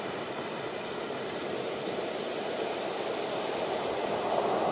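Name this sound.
waterfall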